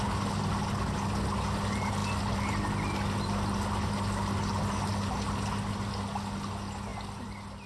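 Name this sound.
stream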